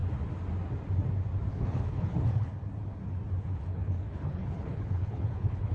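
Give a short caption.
Wuppertal Schwebebahn Generation 15 suspension railway car running along its overhead rail.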